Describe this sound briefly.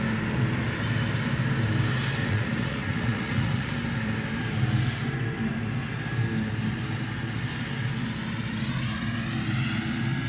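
Claas Jaguar self-propelled forage harvester running under load, its engine and chopper droning steadily as it picks up cut grass and blows it into a trailer.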